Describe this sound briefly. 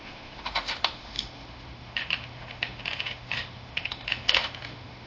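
Plastic LEGO bricks clicking and clattering as they are handled, picked from a loose pile and pressed together. The clicks come irregularly, singly and in quick clusters of several.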